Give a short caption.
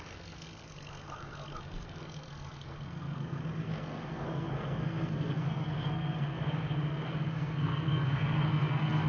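Rolls-Royce Merlin V12 piston aero engines of Spitfire and Hurricane warbirds flying past.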